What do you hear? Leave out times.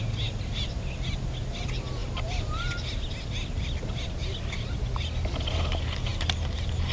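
Dusk pond-side ambience: a steady, fast-pulsing chorus of small calling animals with a few short bird chirps, over a low steady rumble.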